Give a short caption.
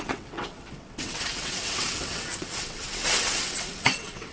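Sheet of aluminium foil crinkling and rustling as it is spread and pressed down over a metal grill box.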